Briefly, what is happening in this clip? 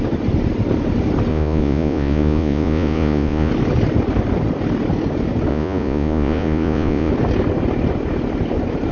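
Class 14 diesel-hydraulic locomotive's Paxman Ventura engine running steadily under power, a loud even drone heard through an open carriage window of the train it is hauling, with the rush of the moving train underneath.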